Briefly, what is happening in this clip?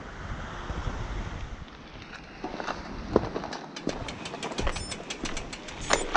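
Cannondale mountain bike rolling over a dirt and gravel path, with irregular clicks and rattles from the bike over the rough surface.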